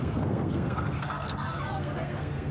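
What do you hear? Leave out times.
Bus driving along, heard from inside the cabin: a steady engine hum with road and wind noise on the microphone.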